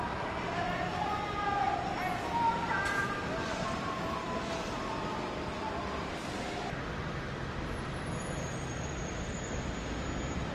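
Steady road traffic noise from cars and trucks moving along a busy terminal curbside roadway, a continuous low rumble and hiss.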